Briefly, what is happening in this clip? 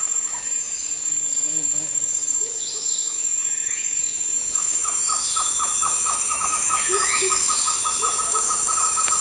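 Costa Rican rainforest wildlife chorus.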